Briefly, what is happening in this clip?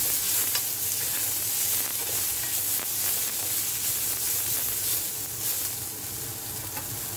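Celery and tofu strips sizzling steadily in hot oil in a wok while being stir-fried with a wooden spatula, with a few light clicks of the spatula against the pan.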